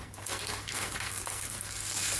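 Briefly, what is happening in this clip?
Thin clear plastic packaging crinkling faintly in the hands in short, irregular crackles as the bag is pulled open.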